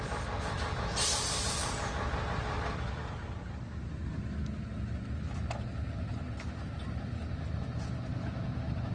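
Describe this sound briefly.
Dakar rally truck's diesel engine running as it drives in and comes to a stop.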